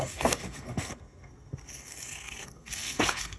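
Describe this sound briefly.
Paper rustling in short, scattered bursts, with a few light taps, as a planner page with a torn strip of purple paper stuck along its top is handled, pressed down and slid onto a wooden desk.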